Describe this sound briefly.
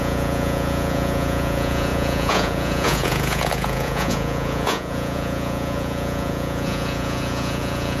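DR K28 Pro log splitter with its small gasoline engine running steadily.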